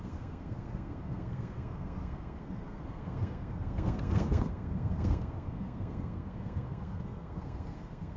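Steady cabin noise of a moving Toyota HiAce Premio van: its 2.8-litre diesel engine and the tyres on the road, heard from inside. It swells louder with a rushing sound about halfway through, then settles back.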